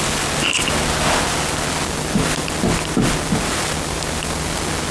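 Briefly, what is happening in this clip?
Paintbrush stroking and dabbing liquid waterproofing membrane onto a cement-board wall around a shower valve: faint, with a few soft scratchy brush strokes.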